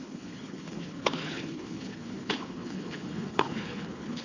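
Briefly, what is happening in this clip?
A tennis rally on a hard court.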